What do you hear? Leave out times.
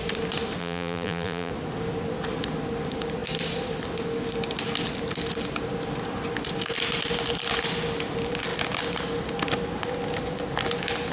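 Waxed-paper wrapper of a 1990 Topps baseball card wax pack being torn and unfolded by hand.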